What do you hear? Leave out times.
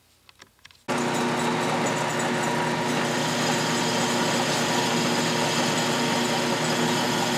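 A few light clicks.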